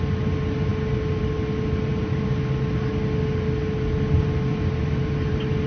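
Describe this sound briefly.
Steady cabin noise of a jet airliner taxiing: a constant low rumble with a steady droning tone from the idling engines and cabin air system.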